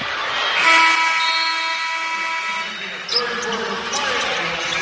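Arena game-clock horn sounding for about two seconds, starting about a second in, signalling the end of the first half.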